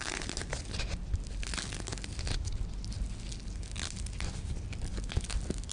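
A teal-coated plasticine unicorn figure cracking and crackling as hands squeeze and tear it open, its shiny outer layer breaking over soft purple plasticine. Sharp crackles come in irregular clusters, the loudest snap just after one and a half seconds in.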